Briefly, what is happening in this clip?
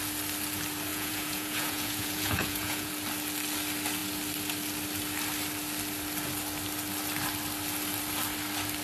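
Shrimp and scrambled egg sizzling in hot oil in a pan while being stirred with a spatula, with a few sharp knocks of the spatula against the pan over a steady low hum.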